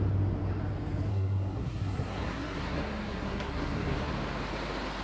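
A boat's outboard motor running with the boat under way, over wind and rushing water. The engine's steady low hum is plain for about two seconds, then a louder rush of wind and spray covers it.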